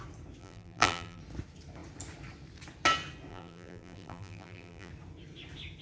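Two sharp metallic clanks with a short ring, about two seconds apart, from aluminium scuba tanks and gear being knocked while a BCD is fitted onto a tank.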